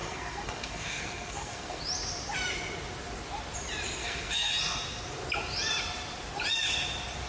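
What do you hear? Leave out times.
Birds calling repeatedly.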